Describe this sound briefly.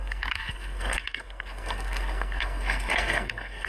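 Footsteps and handling noise of someone moving through a ruined building: irregular knocks, crunches and rustles.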